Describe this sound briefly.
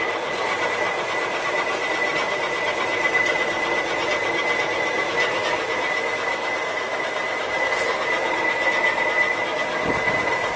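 Laboratory double roller crusher running with a steady mechanical clatter and a high, steady whine.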